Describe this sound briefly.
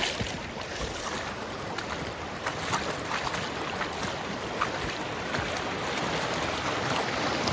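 Shallow river riffle: fast water rushing over rocks in a steady wash.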